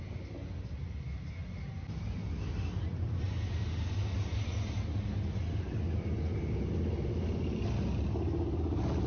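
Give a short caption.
Car engines on a street cruise.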